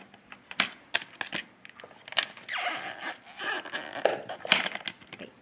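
Scattered plastic clicks and knocks as a hubcap is handled, pressed and snapped onto a ride-on toy car's plastic wheel, with a few scraping rubs in the middle.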